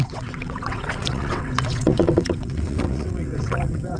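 Kayak paddle working the water: splashes and drips with light knocks of the paddle against the plastic hull as the kayak is turned. The loudest is a short clatter about two seconds in.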